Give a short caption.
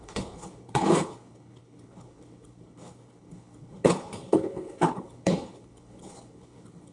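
A few knocks and clatters of kitchen items.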